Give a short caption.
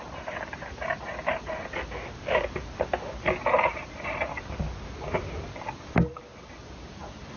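Small craft scissors snipping through cardstock in short, irregular cuts, with the paper rustling as it is turned.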